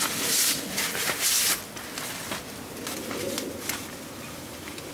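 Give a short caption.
Rustling and swishing of a puffy sleeping bag and pillow being handled and spread out on a bed inside a car.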